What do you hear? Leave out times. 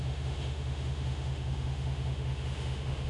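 Steady, loud low engine rumble of a small boat underway, heard from on board, with a pulsing low throb and a hiss over it.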